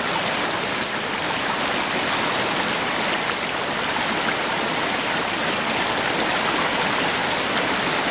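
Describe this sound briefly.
Small creek running and splashing down little cascades over rocks: a steady rush of water.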